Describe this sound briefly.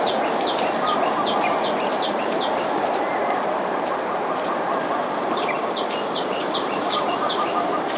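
Outdoor dawn ambience: a steady high-pitched insect drone.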